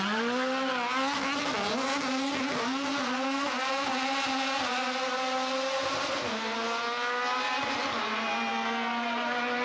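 Rally car engine at high revs: the revs climb back up near the start, then hold high and nearly steady with brief small drops, before the sound fades out at the end.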